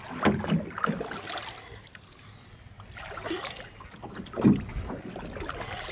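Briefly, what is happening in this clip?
Wooden paddle strokes beside a cedar strip canoe: irregular splashes and swishes of water with short knocks, coming in clusters.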